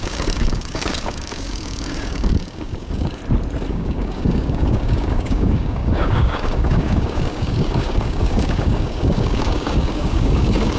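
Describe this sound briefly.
Bicycle rattling over a stone-paved path while being ridden, a dense, irregular run of knocks and clatter from the wheels and frame as they hit the stones.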